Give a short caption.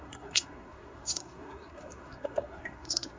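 Close-miked chewing and biting of air-fried barbecued pork belly (liempo).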